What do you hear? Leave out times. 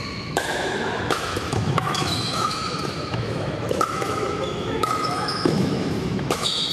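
Pickleball paddles hitting a hard plastic ball again and again in rallies, sharp pops at irregular intervals echoing in a large gym, mixed with short high sneaker squeaks on the hardwood floor.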